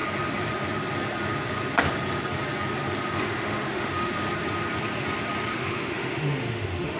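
Electric countertop blender running steadily, blending a mint-and-lemon drink, its motor giving a constant whirr with a faint steady whine. A single sharp click about one and a half seconds in.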